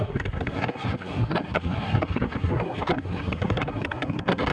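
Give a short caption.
Steady road noise of a car driving along at speed: a continuous low rumble of tyres and engine mixed with rushing wind.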